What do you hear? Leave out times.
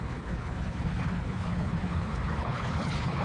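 Steady low rumble of city traffic, with no distinct separate sounds.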